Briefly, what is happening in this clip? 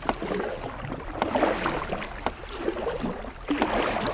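Water splashing and lapping against the hull of a small boat, irregular and noisy.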